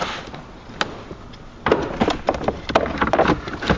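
Hard plastic clicks and knocks from a car's glove box and cabin air filter housing being opened by hand: a single click about a second in, then a run of sharper clicks and knocks over the last two seconds.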